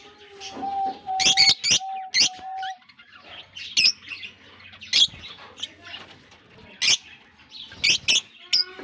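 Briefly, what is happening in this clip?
Fischer's and masked lovebirds chirping.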